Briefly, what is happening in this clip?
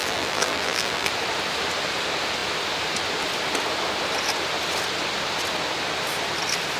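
Steady rain falling, a constant even hiss with a few faint ticks of drops.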